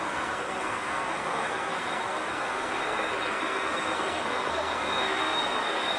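Boeing 747-46NF freighter's four turbofan engines running at idle: a steady rushing roar with a thin high whine held on one pitch.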